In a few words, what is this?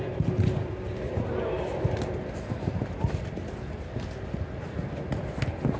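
football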